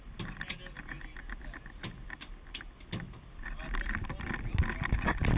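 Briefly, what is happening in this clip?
A landed halibut flopping on a wooden boat deck: a run of light knocks and slaps.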